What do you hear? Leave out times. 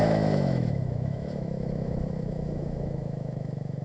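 Grom-clone mini motorcycle's small single-cylinder engine revving hard under throttle.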